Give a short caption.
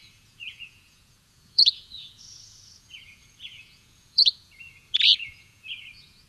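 Birds calling in three stretches. First, songbird calls over a steady high ringing drone.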